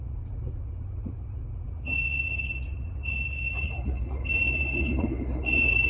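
Tram door-closing warning signal: four evenly spaced high beeps, each just under a second, over the steady low hum of the standing tram car. A loud thump comes at the very end.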